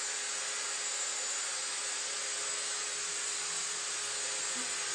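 CNC milling machines running in a machine shop: a steady, loud whir with a constant mid-pitched hum and a high whine.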